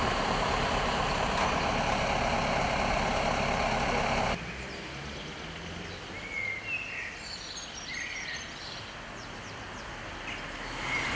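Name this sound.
truck engine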